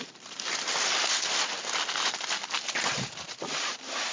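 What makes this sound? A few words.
rubbing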